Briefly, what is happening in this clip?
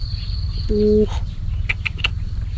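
Insects chirping steadily in a high, pulsing trill over a low rumble.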